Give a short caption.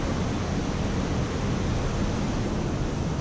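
Fast-flowing brook rushing over rocks in white water, a steady, even rush of water.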